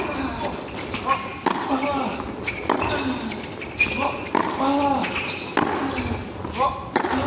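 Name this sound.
tennis ball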